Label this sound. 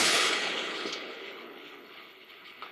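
rifle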